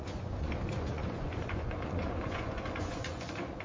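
Factory conveyor machinery running: a steady low rumble with irregular clicking and clattering, and a short burst of hiss about two and a half seconds in.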